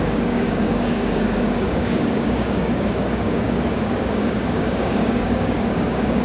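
Steady hum and low rumble of a stationary passenger train idling at a station platform, with the general noise of the platform around it.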